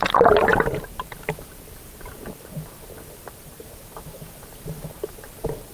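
Water splashing and gurgling against an action camera's waterproof housing as it dips below the surface, loudest for about half a second near the start, then faint muffled underwater ticks and clicks.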